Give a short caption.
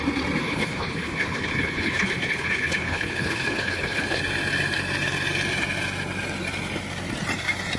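Kubota tractor's diesel engine running steadily as it pulls a disc harrow through dry soil.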